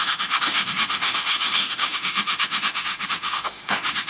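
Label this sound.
crayon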